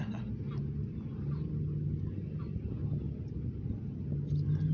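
A steady low rumble with a humming tone that swells twice, the kind a running motor vehicle makes, plus a few faint ticks.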